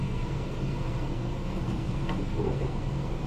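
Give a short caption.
Steady mechanical drone of a ship's galley, the hum of its ventilation and on-board machinery, with a low hum beneath.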